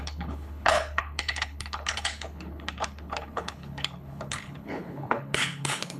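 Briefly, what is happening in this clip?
Irregular run of quick, light clicks and small metallic knocks, many in a row, from bike parts and tools being handled during assembly.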